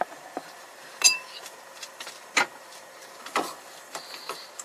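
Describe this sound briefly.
Cookware noises at a stove: a spatula and pot lids knocking, clinking and scraping against metal pans as food is stirred. The knocks are scattered.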